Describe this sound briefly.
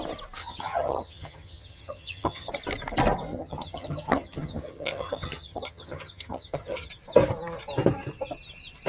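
Chickens clucking on and off, among many short taps and clicks.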